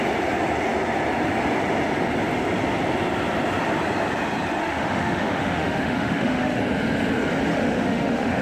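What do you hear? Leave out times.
Long freight train of tank wagons and powder-hopper wagons rolling past close by at speed: a steady, loud noise of steel wheels running on the rails.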